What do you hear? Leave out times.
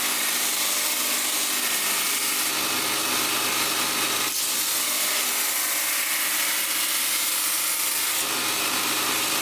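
Belt grinder running with a steel knife blade pressed against its abrasive belt: a steady gritty grinding hiss that changes abruptly several times as the blade is worked along the belt.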